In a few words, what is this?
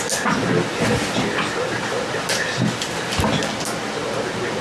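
clicks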